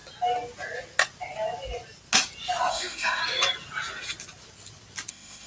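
A deck of playing cards handled by hand, with a few sharp card snaps, the loudest about two seconds in, and faint mumbling.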